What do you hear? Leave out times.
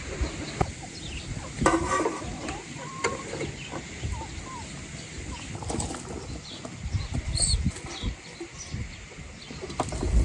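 Farmyard ambience: chickens clucking now and then and small birds chirping, with a few low thuds and rustles.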